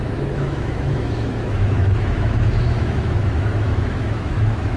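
A steady low rumble, a little louder from about two seconds in.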